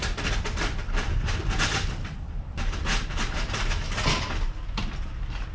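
Two-wheel hand truck rolling over a ridged metal trailer ramp, its wheels and frame clattering in a fast, uneven rattle, over a steady low rumble.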